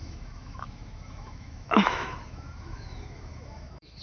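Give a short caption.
Domestic chickens clucking in short irregular calls.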